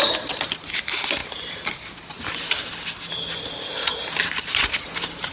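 Pokémon trading cards from a freshly opened booster pack being handled and slid against one another in the hands: faint, scattered light clicks and rustles.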